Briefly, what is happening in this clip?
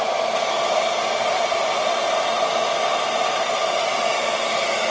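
Electric fan of a model turbine fire-fighting vehicle running at full blast, driving a water mist: a steady whirring rush of air with a constant whine. It grows gradually louder.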